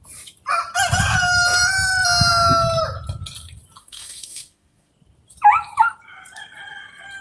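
A rooster crowing twice: a long held crow of about two and a half seconds, then a second crow near the end, each opening with a quick rise before the long held note.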